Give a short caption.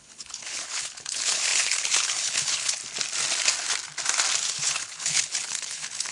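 Dry papery onion skins crackling and tearing as they are peeled off by hand.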